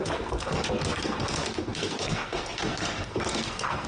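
Dogs moving about on hard stairs and a tile floor: a dense, irregular run of claw clicks, knocks and scuffling.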